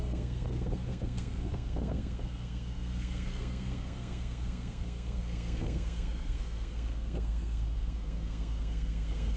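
Truck's diesel engine running steadily with a deep low rumble, heard from inside the cab.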